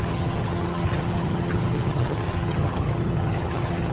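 Catamaran's inboard diesel engine running steadily under way, a low even hum, with water and wind noise over it.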